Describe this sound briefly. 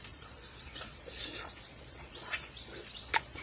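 Steady high-pitched insect chorus, crickets or cicadas, with scattered faint clicks.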